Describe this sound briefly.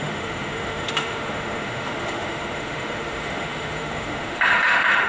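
Light metal clicks from work on a Kubota Z851 diesel's valve gear.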